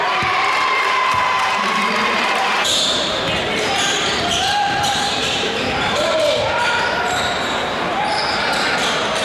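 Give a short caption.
Live game sound in a gym: many overlapping voices from the crowd and players, talking and shouting, with a basketball bouncing on the court.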